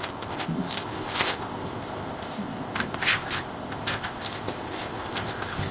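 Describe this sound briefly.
Thin Bible pages being leafed through by hand: soft, scattered rustles and flicks of paper.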